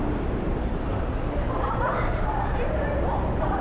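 Open-air background ambience with faint, distant voices of people talking, over a low steady rumble.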